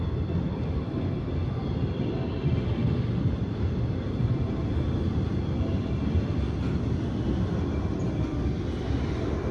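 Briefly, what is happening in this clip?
JR West 105 series electric multiple unit running into the platform and braking to a stop, its wheels and running gear rumbling steadily.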